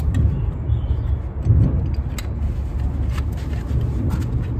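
Brake caliper being hung on a hook from the coil spring: a few sharp metal clicks, the loudest about halfway through, over a low rumble.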